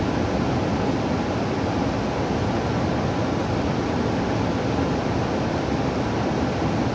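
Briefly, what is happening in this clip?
Small waterfall pouring over a rock ledge into a pool: a steady, unbroken rush of falling water.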